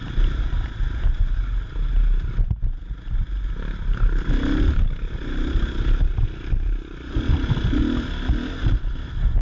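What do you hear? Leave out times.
Dirt bike engine heard close up from the rider's own bike, its revs rising and falling over and over as it is ridden up a rough, rocky trail.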